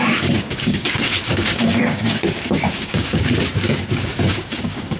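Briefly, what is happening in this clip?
Two dogs play-fighting, vocalizing at each other amid the scuffle of their paws on a wooden deck.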